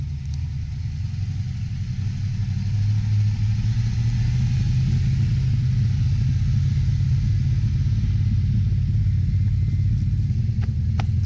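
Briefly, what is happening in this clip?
LS1 V8-swapped Nissan Patrol climbing a steep dirt track, its engine running steadily under load and growing louder as it draws near.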